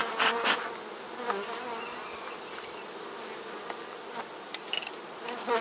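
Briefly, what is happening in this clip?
Honey bees buzzing as a colony crowds the entrance of a wooden hive box and walks in, over a steady high-pitched whine.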